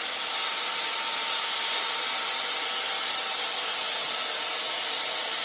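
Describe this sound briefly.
Grizzly G0752 metal lathe running steadily under automatic control, its spindle turning while the carriage takes roughing passes along the part: an even, unbroken whir.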